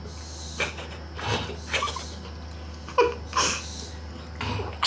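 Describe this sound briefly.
A girl's short breathy gasps and stifled laughs, about half a dozen separate ones, as cold water is poured over her head.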